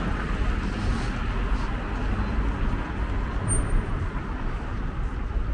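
Steady rumble of road traffic, a low, even noise with no single event standing out.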